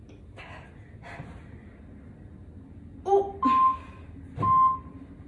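Two heavy breaths, then an interval timer's countdown: a short lower tone followed by three short high beeps a second apart, counting down the end of the rest period before the next exercise starts.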